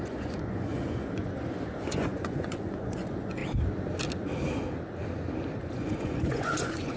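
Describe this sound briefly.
Handling noises aboard an inflatable kayak: scattered knocks and scrapes against the boat over a steady wash of river water, with a few short bird calls.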